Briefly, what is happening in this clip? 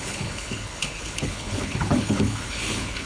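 Plastic Lego Sky Shark model and minifigures handled and moved on a wooden tabletop: irregular sharp clicks and light knocks of plastic on wood, with brief handling rustle.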